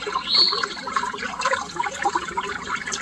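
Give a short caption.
River water flowing with a steady rushing sound.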